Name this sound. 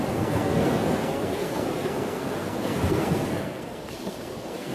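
wind and waves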